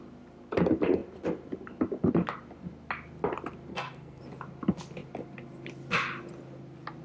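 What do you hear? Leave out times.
Hands fitting and pressing down the lid on a Blendtec blender's plastic jar.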